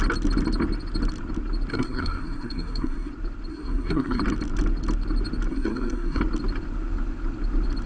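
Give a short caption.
Subaru Baja driving on a gravel road, heard from a camera on its roof rack.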